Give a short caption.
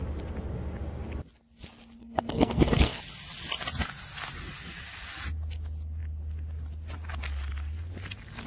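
Car tyre crushing objects on asphalt.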